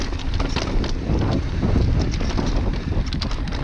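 Mountain bike riding over rough, rocky trail: wind rumbling on the microphone, with many small rattles and knocks from the bike as it jolts over the rock.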